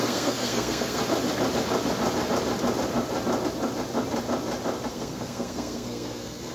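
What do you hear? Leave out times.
Top-loading washing machine in its spin cycle, the tub of clothes spinning fast with a dense rattling noise that slowly grows quieter.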